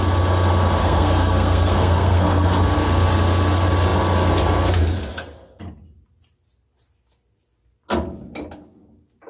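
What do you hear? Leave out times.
Small metal clicks and knocks of tooling being handled.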